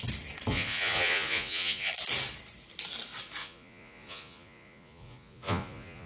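Crinkling and tearing of the seal being peeled off a sake bottle's cap, a dense crackle for about three seconds that thins out. One sharp click near the end as the cap is gripped.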